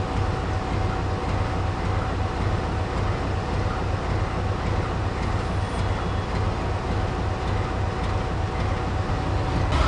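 GE B39-8E diesel-electric locomotive running with a steady low engine rumble and a faint steady whine. About nine and a half seconds in, the engine gets louder and the whine steps up in pitch as the locomotive moves.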